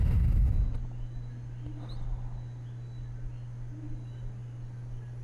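A rush of air blowing across the microphone for about a second, then a quiet, steady low hum.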